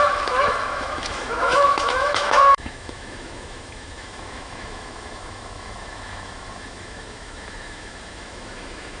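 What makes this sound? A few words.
goose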